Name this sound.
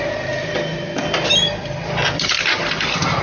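photocopier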